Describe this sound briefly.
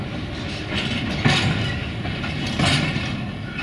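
Train rolling slowly through the yard.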